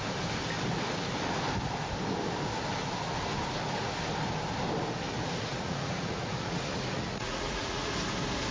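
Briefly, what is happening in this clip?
Extreme eyewall winds of a Category 4 hurricane with driving rain, heard as a loud, steady rush of noise.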